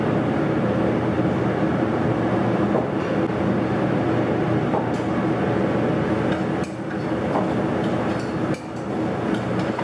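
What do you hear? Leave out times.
Steady roar of a commercial kitchen's exhaust hood fan running over the gas range, with occasional clinks of pans and utensils.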